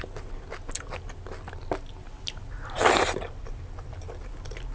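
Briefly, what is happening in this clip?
Close-miked chewing and wet mouth clicks of a person eating with their fingers, broken by several louder crunchy bites.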